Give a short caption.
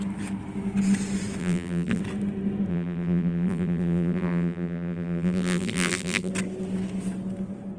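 Engine of a Maruti Suzuki Super Carry CNG pickup idling steadily while parked under a 1600 kg load, with a few brief clicks and scrapes.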